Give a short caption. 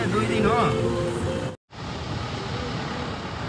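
Steady engine and road noise of a moving vehicle, heard from inside.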